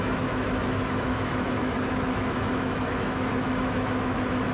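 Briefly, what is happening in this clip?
Heavy asphalt paving equipment, a Roadtec SB-2500e Shuttle Buggy material transfer vehicle feeding a paver, running continuously under diesel power. It makes a loud, unchanging machine drone with a steady low hum.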